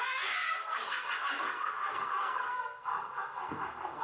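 People laughing continuously, with a short dip about three seconds in.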